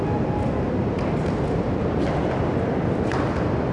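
Steady background noise of a large sports hall, with a few sharp clicks from a kung fu performer's movements on the mat, the loudest about three seconds in.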